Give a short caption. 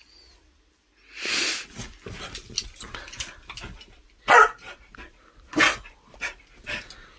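A dog barking indoors.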